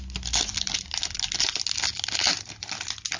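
Foil wrapper of a 2022 Donruss football trading-card pack being torn open and crinkled in the hands: a dense run of crackles, loudest about two and a half seconds in.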